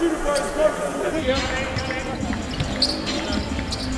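Low-level basketball game sound: a ball being dribbled on a hardwood court, with faint voices around it. The sound changes abruptly about one and a half seconds in.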